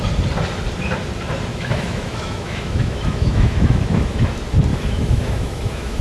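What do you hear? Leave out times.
CN diesel road-switcher and a cut of tank cars rolling slowly through a yard switching move: wheels rumbling and clacking over the rail joints.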